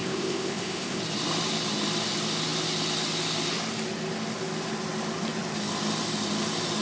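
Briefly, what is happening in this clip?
Engine of a weed harvester boat running steadily, with a few passing stretches of higher hiss.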